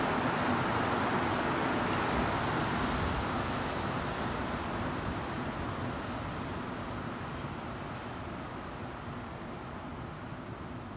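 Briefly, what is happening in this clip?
Rubber-tyred MR-73 metro train pulling out of the station.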